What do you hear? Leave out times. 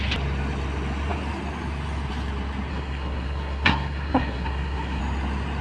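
Diesel engine of a Komatsu PC210LC excavator running steadily under work.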